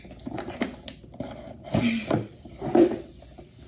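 A stiff cardboard box being forced out of its tight cardboard sleeve, with a few short thuds and scrapes, the loudest about three seconds in.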